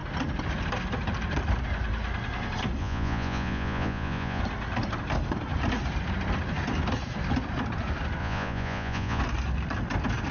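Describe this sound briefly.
Garbage truck engine running loud and steady at high revs, with a steady mechanical whine and scattered clanks.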